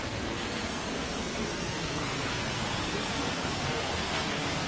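Steady, even rushing of a waterfall running with low water over rocks.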